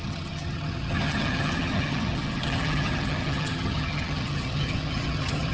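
A car's engine running hard under load, louder from about half a second in, as the car, its tyres aired down, stuck in soft sand, works itself free.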